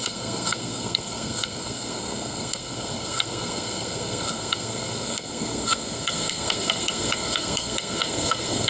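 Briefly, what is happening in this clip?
Knife slicing cabbage on a wooden chopping board.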